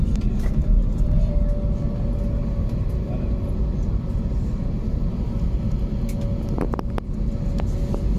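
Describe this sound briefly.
Airbus A321neo cabin noise: a loud, low rumble that eases as the aircraft slows.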